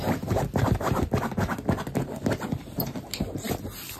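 A beagle squirming and rubbing itself against a couch blanket: a fast, irregular run of soft thumps and rustles.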